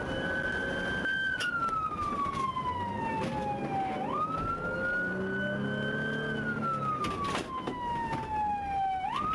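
Police car siren wailing in a slow cycle about every five seconds, its pitch jumping up quickly and then gliding slowly down, over the patrol car's engine and road noise during a pursuit. A few short sharp clicks cut through about one and a half seconds in and again near the three-quarter mark.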